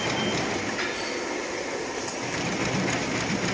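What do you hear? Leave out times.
Plastic bag-making machine (side-welding and bottom-sealing) running at speed: a steady mechanical clatter from its rollers, film feed and sealing and cutting heads, with a fast, even clicking.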